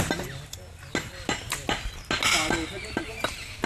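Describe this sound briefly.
Heavy butcher's knife chopping beef on a wooden log chopping block.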